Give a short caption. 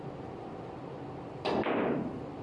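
Pool shot.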